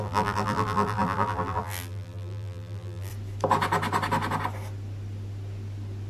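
A coin scratching the coating off a paper scratchcard: two bouts of quick, rapid back-and-forth strokes, the first about two seconds long and the second about a second, a short pause between them.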